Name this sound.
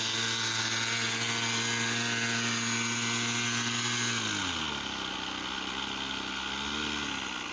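model airplane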